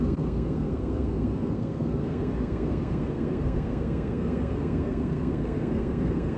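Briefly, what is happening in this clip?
Steady low rumble of a semi truck's diesel engine running at idle, with a faint steady hum.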